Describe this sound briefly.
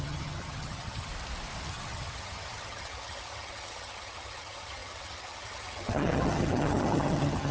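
Steady rain with thunder.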